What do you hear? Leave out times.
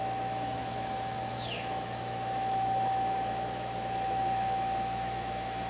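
CNC router spindle cutting a wooden sheet: two stretches of loud cutting with a high steady whine, separated by a short quieter pause.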